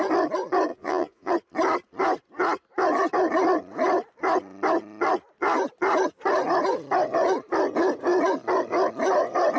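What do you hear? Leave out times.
Tibetan Mastiffs barking.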